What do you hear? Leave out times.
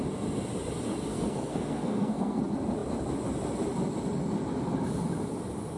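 Electric multiple-unit trains at a station platform. First a Class 387 approaches with a steady whine from its traction equipment.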